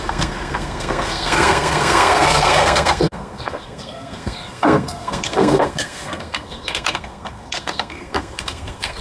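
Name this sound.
chainsaw mill attachment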